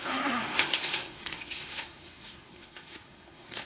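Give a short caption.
Thin Bible pages being leafed through, rustling in two spells.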